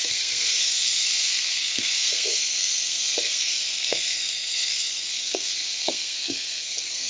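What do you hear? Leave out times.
Boiled, crushed green jolpai (Indian olives) sizzling steadily in hot mustard oil in a wok as they are tipped in and stirred with a wooden spatula, with scattered light taps and scrapes of the spatula on the pan.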